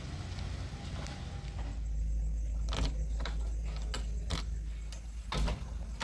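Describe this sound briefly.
Several sharp knocks and clunks from a JCB 3DX backhoe loader's cab door and fittings being handled as the cab door is opened and shut. One of the knocks rings on briefly like metal.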